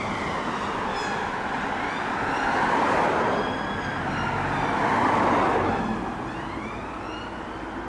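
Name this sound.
siren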